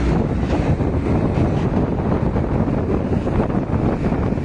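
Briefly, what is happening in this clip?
Road traffic heard from a moving vehicle on a highway: a steady hum of engines and tyres with wind on the microphone.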